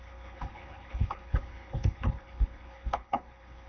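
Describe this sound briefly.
Computer mouse clicking: about a dozen short, irregular clicks, some in quick pairs, over a faint steady hum.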